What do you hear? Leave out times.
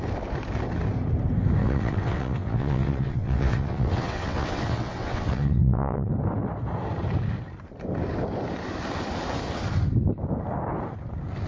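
Wind buffeting the microphone during a fast descent on a groomed ski piste, mixed with the hiss and scrape of skis or board on the snow, the noise swelling and dipping with the turns.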